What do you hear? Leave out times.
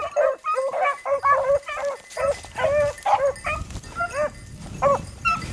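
A pack of beagles baying on a rabbit's scent: many short, overlapping barks and yelps in quick succession, several dogs giving tongue at once.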